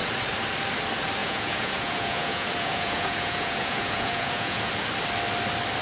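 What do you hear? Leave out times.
Distant Federal Signal 2001-series tornado sirens sounding a steady single-pitch tone that swells and fades, over a steady hiss of rain.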